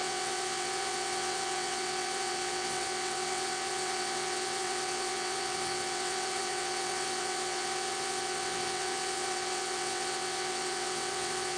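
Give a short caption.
Capspray HVLP turbine sprayer running with a steady whine over a rush of air hiss.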